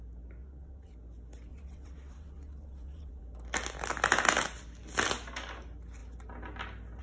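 Tarot deck being shuffled by hand: a dense run of quick card flicks about three and a half seconds in, followed by a shorter second burst.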